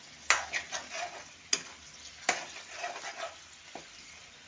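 A spatula stirring chicken hearts frying in oil in a metal kadai: three sharp clacks of the spatula against the pan, about half a second, a second and three quarters, and two and a half seconds in, with scraping strokes between and a lighter tap near the end, over a faint sizzle.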